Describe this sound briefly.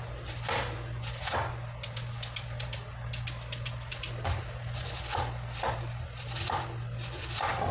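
Santoku knife chopping an onion on a plastic cutting board.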